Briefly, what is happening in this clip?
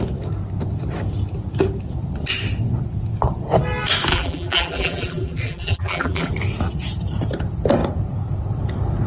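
Plastic scraper smoothing fresh caulk into a wall corner.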